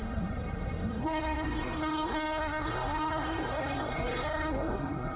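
Diesel locomotive's air horn blowing once, a held multi-tone blast about four seconds long that starts about a second in, over the steady rumble of the slowly moving train.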